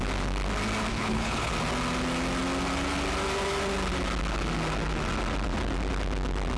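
U.S. Legend car's Yamaha four-cylinder motorcycle engine running at race speed, its pitch rising and falling as it accelerates and lifts.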